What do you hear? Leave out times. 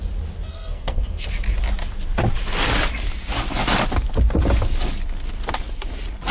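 Toyota Prado's 4.0-litre V6 started with the push button.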